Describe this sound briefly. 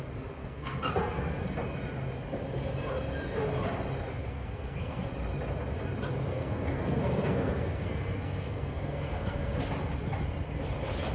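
A train running past on the rails, with a continuous heavy rumble and clickety-clack of wheels over rail joints.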